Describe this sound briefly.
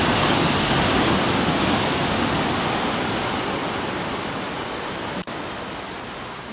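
Ocean surf breaking and washing up a sandy beach.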